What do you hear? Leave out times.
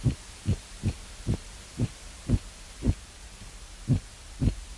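Painted goby thumps in an underwater recording.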